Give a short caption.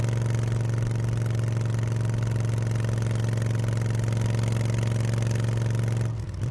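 Yamaha BT1100 Bulldog's air-cooled V-twin under way.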